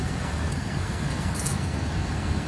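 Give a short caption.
Rustling and small sharp clicks as a leather seat cover with its zipper and fittings is handled and shifted, over a steady low background rumble.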